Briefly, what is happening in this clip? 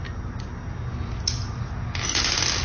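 Small metal fasteners and fittings clinking as they are handled: a few light clicks.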